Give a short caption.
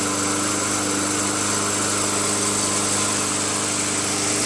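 A Honda 5.5 hp lawn mower engine on a self-propelled mower running steadily at a constant speed, just after its carburetor was cleaned and its choke linkage adjusted.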